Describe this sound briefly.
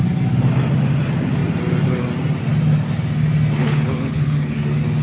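A motor vehicle's engine running steadily at cruising speed, heard from on board while driving.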